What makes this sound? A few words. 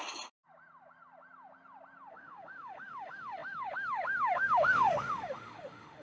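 siren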